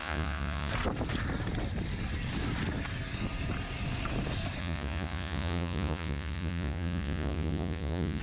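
A trail mountain bike rolling fast down a rocky dirt singletrack: tyres on dirt and stones under a heavy rumble of wind buffeting the microphone, with a few sharp knocks about a second in as the bike hits rocks.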